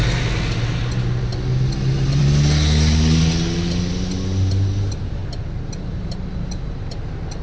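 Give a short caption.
A motor vehicle pulling away and accelerating past.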